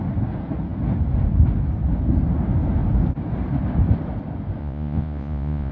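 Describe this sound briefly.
Lava fountain spattering from an erupting fissure vent.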